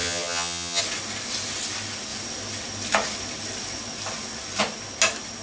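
Shirataki noodles and sliced onion sizzling in a non-stick frying pan over a gas flame. A wooden spatula stirs them, and its edge knocks and scrapes against the pan several times.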